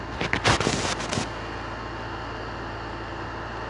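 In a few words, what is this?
crackling noise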